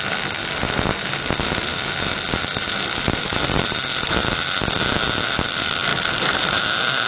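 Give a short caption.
MIG welder arc running continuously, a steady hiss with irregular crackles, as a weld bead is laid around the rusted exhaust pipe-to-catalytic-converter joint to fill a worn-out spot.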